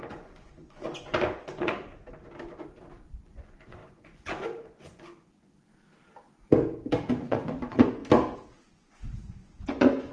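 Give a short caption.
Hard plastic brewing parts being handled: a clear plastic step-filter tray and its black mash screens and inserts set in, lifted out and knocked together. It makes irregular thunks and rattling clatters with short pauses between them.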